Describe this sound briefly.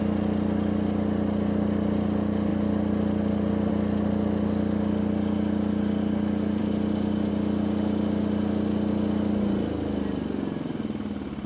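Aurora silent diesel generator's engine, warmed up to operating temperature, running steadily inside its soundproof cabinet.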